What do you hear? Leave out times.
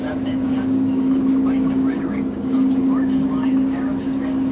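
A machine running with a steady drone at one unchanging pitch.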